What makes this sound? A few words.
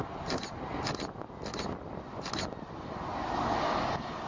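jet airliner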